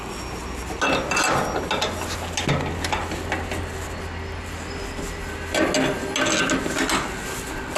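Metal clinking and scraping of hand tools against a steel tarp-rope tensioner and its fittings on a dump truck body. It comes in two bursts of sharp clicks, about a second in and again from about five and a half seconds in.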